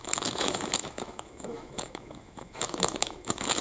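Clear plastic zip-lock bag crinkling as it is handled, with irregular soft crackles and small clicks.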